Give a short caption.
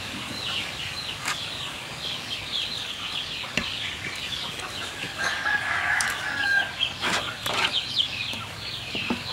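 Chickens in the background: chicks cheeping constantly in quick, high, falling peeps, with a hen's longer clucking calls now and then. Occasional sharp clicks and knocks come over the top.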